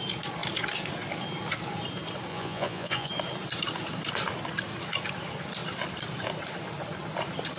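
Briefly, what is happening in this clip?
Close-miked mouth sounds of a person eating roasted chicken and lettuce.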